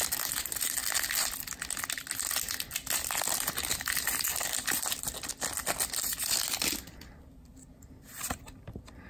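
A foil Pokémon trading card booster pack (Unbroken Bonds) being torn open and crinkled by hand, a dense crackling rustle that stops about six and a half seconds in.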